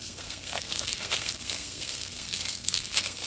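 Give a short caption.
Bubble wrap crinkling and rustling faintly as it is lifted out of a box and handled, with small scattered crackles.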